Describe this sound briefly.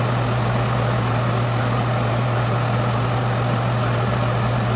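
A steady low hum over faint background hiss, unchanging throughout, with no other distinct sound.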